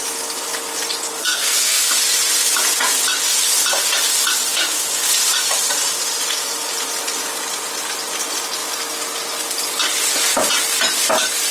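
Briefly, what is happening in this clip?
Winter bamboo shoots and cured pork being stir-fried: a steady sizzle of hot oil with scattered clicks and scrapes of a spatula stirring the food.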